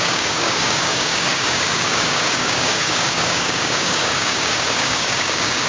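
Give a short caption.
Plaza fountain's water jets splashing into their basin: a steady rush of falling water.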